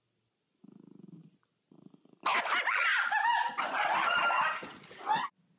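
Small white long-haired dog growling low, then barking and yapping loudly for about three seconds in a wavering, pitched run.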